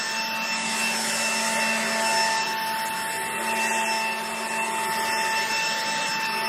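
Snapfresh battery-powered leaf blower running steadily as it blows debris off a concrete sidewalk: an even rush of air with a steady electric whine on top.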